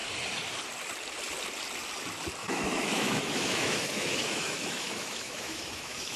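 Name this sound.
ocean waves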